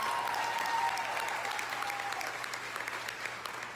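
Audience applauding loudly, dense clapping that starts just before and slowly dies away near the end, with one long high note held over it for the first two seconds or so.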